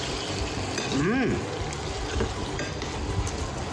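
Yellowtail fillets sizzling as they fry in oil in a nonstick pan, with a metal spoon clicking and scraping against the pan as the fillets are turned. A short hum-like voice sound rises and falls about a second in.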